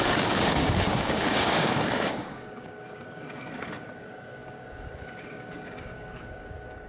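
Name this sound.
skis on snow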